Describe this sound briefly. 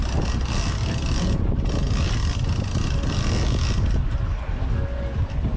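Boat motor running steadily under a mix of wind and water noise.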